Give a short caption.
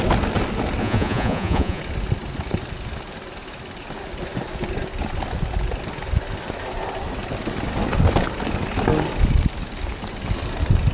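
Specialized Levo SL electric mountain bike riding down a wet root-covered dirt trail: tyres rolling, the bike rattling and knocking over roots, with wind on the microphone.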